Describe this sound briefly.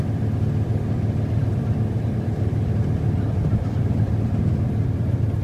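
A river cruise boat's engine running steadily: a low, even drone.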